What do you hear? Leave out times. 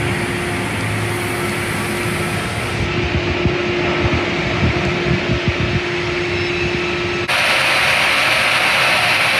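Sawmill machinery running steadily inside the mill hall, an even, loud, hissing mechanical din.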